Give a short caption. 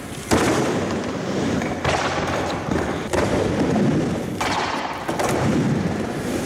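Skateboard wheels rumbling as a skater rides back and forth on a mini ramp.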